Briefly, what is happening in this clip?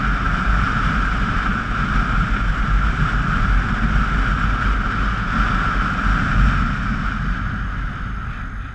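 Honda Africa Twin XRV750 V-twin engine running under way, with wind rushing over the microphone.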